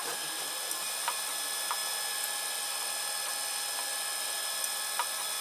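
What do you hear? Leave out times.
Protomaker Sprint FDM 3D printer running while printing its first layer: a steady whine from the stepper motors and cooling fans over a hiss, with a handful of short sharp clicks.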